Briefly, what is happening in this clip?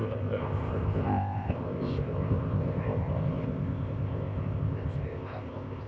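Inside a Mercedes-Benz Citaro C2 city bus under way: its diesel engine and ZF EcoLife automatic gearbox run with a steady low drone that swells and eases as the bus pulls and slows.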